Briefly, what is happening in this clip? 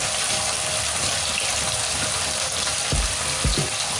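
Chopped red onion sizzling in hot oil in a steel kadhai, a dense steady hiss that is loudest as the onion goes in and slowly eases.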